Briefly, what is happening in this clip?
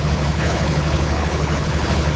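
A large sawmill band saw runs steadily with a loud, deep machine hum as it cuts a thick suar (monkeypod) log on the carriage.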